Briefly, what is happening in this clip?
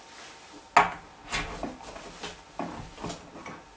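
Small clicks and scrapes of hand-loading work: a knife and a split hardboard wad disc handled at a brass shotgun case.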